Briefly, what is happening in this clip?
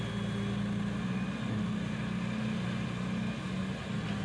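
Diesel engine of a hydraulic excavator running steadily while it digs.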